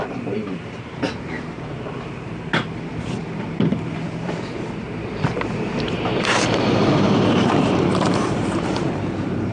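Table-top handling noise: two sharp knocks about two and a half and three and a half seconds in, then a couple of seconds of rustling with a few clicks as a shrink-wrapped trading-card box is picked up.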